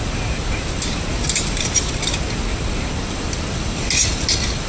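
Steel swords and plate armour clashing in a fight between armoured fighters: scattered sharp metallic clacks about one and a half seconds in, then a louder flurry about four seconds in, faint and distant over a low background rumble.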